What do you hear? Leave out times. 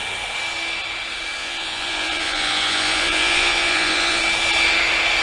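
Ryobi electric polisher with a wool buffing pad running steadily on the painted back door of a Suzuki Wagon R, a motor whine at a steady pitch with loudness rising and falling as the pad is worked over the panel.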